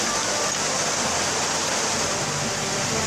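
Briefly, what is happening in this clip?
Steady rush of the River Tees running fast over rocky rapids, with a few short sharp clicks.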